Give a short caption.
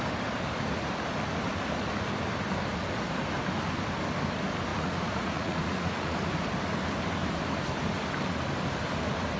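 Rushing water of a rocky mountain stream and small waterfalls, a steady even noise.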